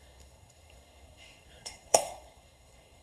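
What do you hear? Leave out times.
Metal spoon scraping and clinking against a steel bowl as the last of the egg mixture is emptied into the frying pan.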